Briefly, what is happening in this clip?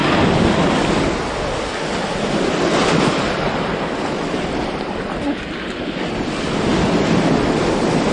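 Baltic Sea surf breaking and washing up the beach, its level rising and falling as the waves come in, with wind buffeting the microphone.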